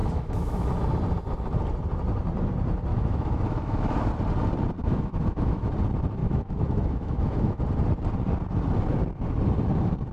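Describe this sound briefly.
Riding noise from a moving Royal Enfield Classic 500 motorcycle: a loud, steady rush of wind on the microphone mixed with engine and road rumble, with uneven buffeting throughout.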